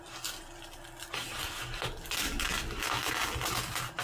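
A stuck-down paper envelope being peeled back up off a paper journal page. Little is heard at first; from about halfway through comes a run of crackly rustles and small ticks as the paper comes away.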